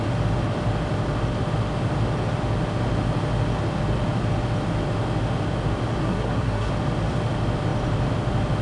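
HVAC air handler's blower running steadily: an even rush of moving air over a low hum, with a faint steady whine.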